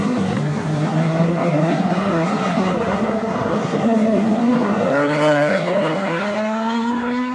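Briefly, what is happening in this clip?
Racing car engine at high revs on a circuit.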